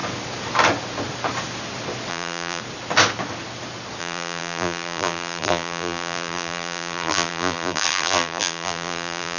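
Plastic back cover of a Lenovo C440 all-in-one PC being pressed onto the chassis, its big plastic clips crunching and snapping into their catches. Scattered sharp clicks come first, then a quick, louder cluster of snaps near the end. The noise sounds a bit ominous but is normal for this cover.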